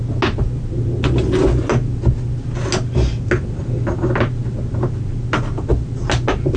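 Wooden puzzle pieces knocking and clacking against each other and the tabletop as they are handled and fitted together: a dozen or so light, irregular knocks over a low steady hum.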